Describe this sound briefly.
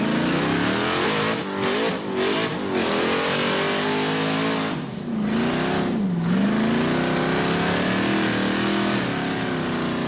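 Rock buggy's engine revving hard and repeatedly, its pitch climbing and falling with each stab of throttle.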